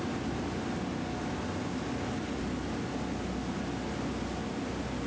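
Ferry's engine droning steadily with a low hum, heard from inside the passenger cabin.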